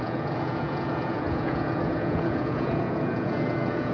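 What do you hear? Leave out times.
Metal lathe running steadily, its spindle turning a workpiece being faced, a constant machine hum made of several steady tones.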